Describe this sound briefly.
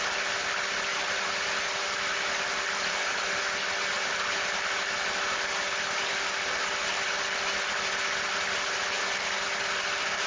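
Steady, even hiss with a faint constant hum underneath; no separate strokes or knocks stand out.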